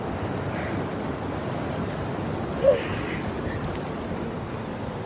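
Steady rush of a mountain creek running over rocks, with one short, louder sound about three seconds in.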